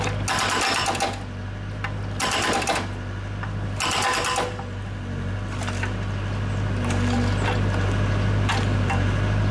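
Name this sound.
hydraulic breaker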